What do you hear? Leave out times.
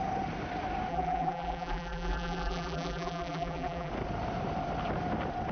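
Racing kart engine running hard under the driver.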